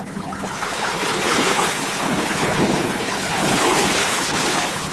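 Seaside noise of waves and wind rushing on a camcorder microphone, swelling about a second in and easing near the end.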